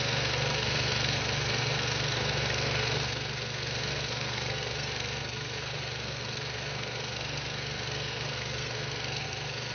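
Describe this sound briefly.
An engine running steadily with a low rumble.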